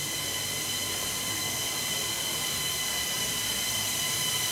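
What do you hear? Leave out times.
Steady machine noise: an even hiss with a high whine made of several fixed tones over a low rumble.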